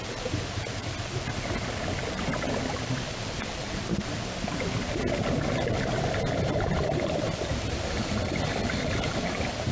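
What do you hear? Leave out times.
Scuba divers breathing through regulators, heard underwater.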